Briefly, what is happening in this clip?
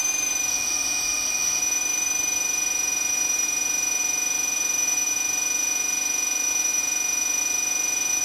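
Whining tones in the RV-9A's recorded intercom audio as the engine goes to full takeoff power.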